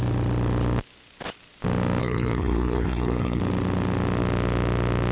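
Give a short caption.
FPV quadcopter's motors and propellers, a loud, steady hum with slight shifts in pitch, carried over the analog video link.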